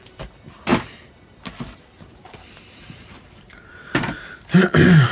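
Handling noise as a paperback book is set down: a few light knocks and clicks, the sharpest about a second in, then louder rustling and scraping near the end.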